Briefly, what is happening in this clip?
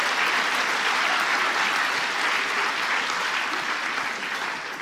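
Audience applauding and laughing at a punchline.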